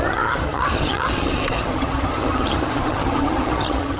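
Three short chicken calls in quick succession about half a second in, then a single sharp click, over a low rumble and a faint insect buzz.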